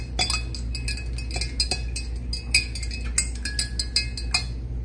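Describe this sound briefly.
A thin stirring rod clinking and tapping against the inside of a glass jar as a liquid chemical mix is stirred.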